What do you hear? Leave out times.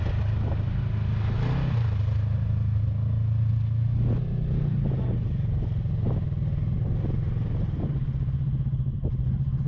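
Off-road vehicle engine running under load, its revs rising and falling several times, with scattered knocks and clatter throughout.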